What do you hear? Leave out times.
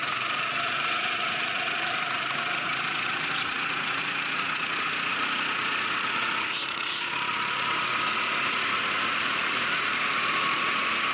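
Racing kart engine running at speed, its pitch rising and falling gently with the throttle through the corners, under a steady loud hiss of engine and rushing air.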